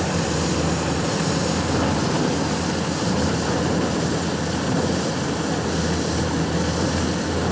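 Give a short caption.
Heavy diesel machinery running steadily: a low engine drone with a constant hum.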